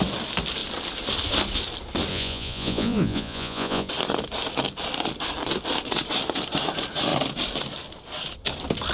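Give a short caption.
Foil-faced bubble insulation crinkling and crackling as it is cut and handled, a steady run of small crackles.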